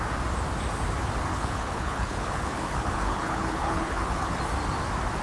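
Steady outdoor background noise with a low rumble, with a few faint high chirps scattered through it.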